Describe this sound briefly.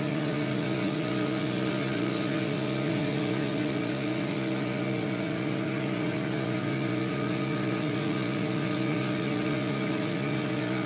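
Engine of a small tambang river ferry boat running at a steady speed, heard from aboard, an even drone that holds the same pitch and loudness throughout.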